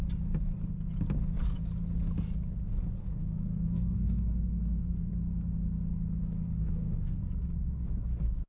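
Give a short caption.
2021 Chevrolet Silverado Trail Boss pickup driving a rough off-road trail: a steady low drone of engine and tyres, with scattered clicks and rattles from the truck over the uneven ground.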